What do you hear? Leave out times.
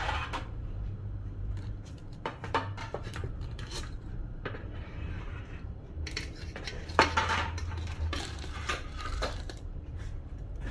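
A metal slotted spatula knocking and scraping against a steel pot and clattering among cooked crab shells as the crabs are lifted out into a plastic basin: a run of scattered clinks and knocks.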